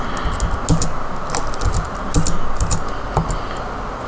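Computer keyboard keys being pressed: a string of about a dozen irregular, separate clicks, with a low muffled bump a little past the middle.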